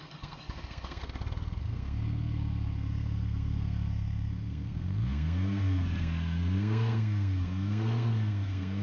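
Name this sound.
car exhaust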